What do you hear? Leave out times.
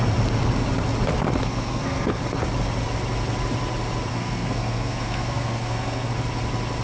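Subaru Impreza WRX STi's turbocharged flat-four boxer engine starting up and settling into a steady idle.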